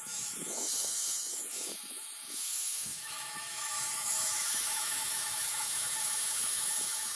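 Air hissing steadily into a CRT picture tube through the anode hole where a screwdriver has broken the vacuum: the sign that the tube is letting up to air and being made safe.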